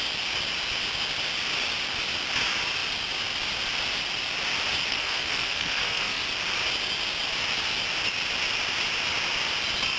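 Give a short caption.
A loud, steady hiss.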